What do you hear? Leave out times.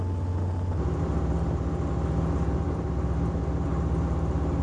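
Volvo Penta D9-575 marine diesel driving the boat under way, a steady low drone with wind on the microphone.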